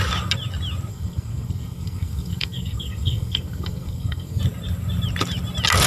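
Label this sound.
water slosh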